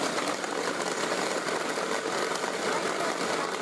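Cosmos CB 802 electric chopper-blender motor running steadily on its high setting, the blades chopping meat in the chopper bowl.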